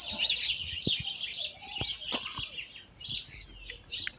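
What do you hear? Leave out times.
Small birds chirping continuously in the background.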